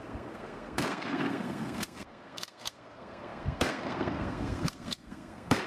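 Gunshots from a pump-action shotgun and a rifle firing into a river. Three loud shots come about two seconds apart, near a second and a half, three and a half and five and a half seconds in, with several quieter sharp cracks between them over a steady rushing background.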